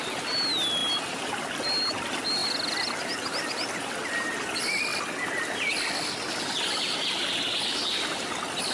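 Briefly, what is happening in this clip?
Steady rush of a waterfall with wild birds calling over it.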